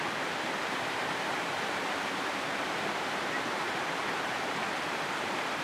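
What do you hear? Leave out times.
Small waterfall: water spilling over a rock ledge close by, a steady rushing splash that does not change.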